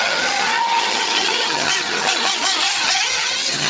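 Several 1/8-scale nitro RC buggies' small two-stroke glow engines running at once, revving up and backing off in overlapping, rising and falling whines as they race.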